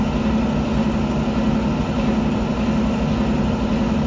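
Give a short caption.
A steady, unchanging low mechanical hum, with fainter higher tones above it.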